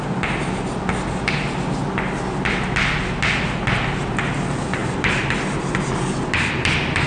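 Chalk writing on a chalkboard: a steady run of short scratchy strokes and taps, about two to three a second, as letters are written.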